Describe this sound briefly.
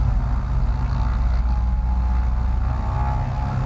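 Light aircraft's piston engine and propeller running steadily at low power while the plane taxis.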